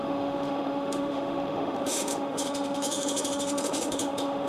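Pen scribbling on a small paper card as a square is colored in: one short stroke about two seconds in, then a quick run of short scratchy strokes lasting about a second and a half, and one more near the end.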